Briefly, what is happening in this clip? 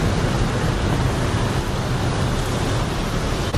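Heavy rain falling on a flooded city street while cars and motorbikes drive through the standing water, engines running and tyres splashing. A steady, unbroken rush with a low rumble of traffic underneath.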